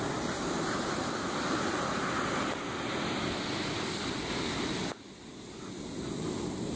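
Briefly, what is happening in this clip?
Ocean surf breaking on a sandy beach, a steady rushing wash, with wind buffeting the microphone.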